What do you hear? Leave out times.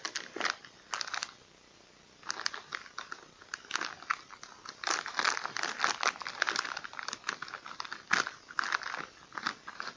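Clear plastic wrapping crinkling and crackling in irregular clusters as it is handled and worked off a new wristwatch.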